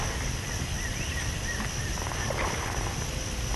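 Steady background chirring of insects over a low, constant rumble, with a few faint short chirps about half a second in.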